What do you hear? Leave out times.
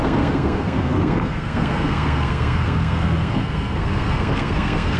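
A Ford F-250's 6.0 Powerstroke V8 turbo-diesel engine runs steadily under load as the truck drives and pushes snow with a Boss stainless steel V-plow.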